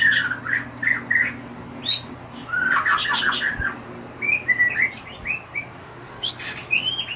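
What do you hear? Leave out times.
White-rumped shama (murai batu) singing: a long run of short, varied phrases of rapid chattering notes and whistles, one after another with brief gaps, some notes sweeping high. A faint steady low hum runs underneath.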